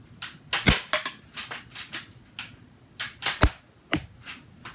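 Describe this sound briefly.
Homemade Lego pump-action shotgun being fired and pumped again and again: a string of sharp plastic clicks and snaps.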